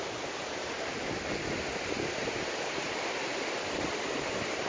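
Fast, glacier-fed mountain river rushing in white water over rocks: a steady, loud rush of water.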